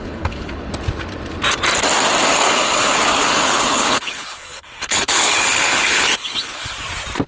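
Handheld cordless power tool run in two bursts working on a wooden batten, one of about two and a half seconds, then after a pause one of about a second. Scattered knocks and clatter of wood around them.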